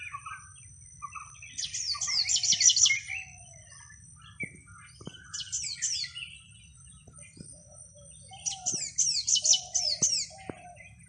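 Birds singing in the open: four bursts of rapid, falling high chirps, with a lower call repeated many times in the second half. A steady high-pitched whine and a faint low hum sit underneath.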